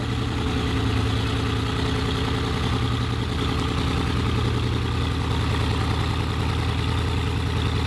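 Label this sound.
car engine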